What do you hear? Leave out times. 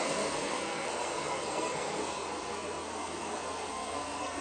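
Carpet-cleaning extraction equipment drawing suction through the hose and wand.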